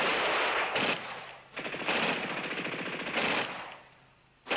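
Heavy automatic gunfire in long bursts from a WWII battle scene: a sustained burst, a second one after a brief break, a short lull, and a new burst near the end.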